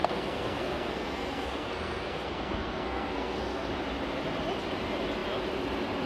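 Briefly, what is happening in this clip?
Steady engine-like rumble from a radio-controlled Volvo scale truck driving over dirt.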